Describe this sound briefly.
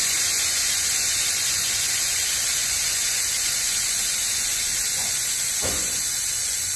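Compressed air hissing into a Chassis Tech suspension air bag.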